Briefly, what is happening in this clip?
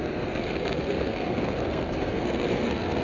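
Airflow buffeting the microphone of a camera on a tandem paraglider in steady glide: a continuous low rush of wind that swells and eases slightly.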